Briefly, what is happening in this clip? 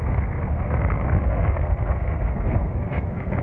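Wind buffeting the microphone with a heavy, steady low rumble, over the wash of sea waves breaking on rocks.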